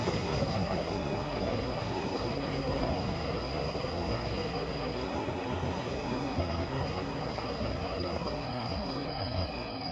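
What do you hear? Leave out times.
Train running on steel rails, a steady sound of wheels and running gear.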